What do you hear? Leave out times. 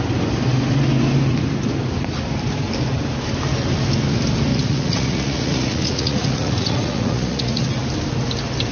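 Lumpiang toge (bean-sprout spring rolls) deep-frying in a wok of hot oil, sizzling steadily with scattered small pops over a steady low rumble.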